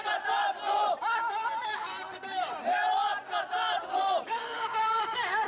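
A crowd of young men shouting protest slogans together, loud, in short repeated bursts.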